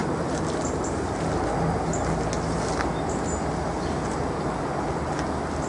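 Steady outdoor background noise with a few short, faint, high bird chirps scattered through it.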